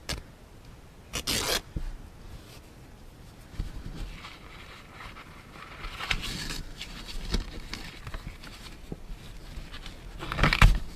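Handling noise of a strip of sari-silk fabric being threaded and knotted through a paper card: rustling and scraping of fabric against card. Short sharp rasps come near the start and again near the end, with a longer stretch of rustling in the middle.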